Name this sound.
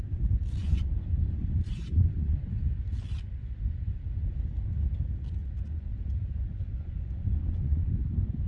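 fly mask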